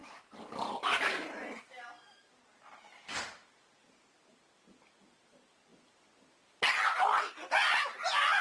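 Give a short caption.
A pug growling and barking while she is held down and her legs are grabbed in play-wrestling.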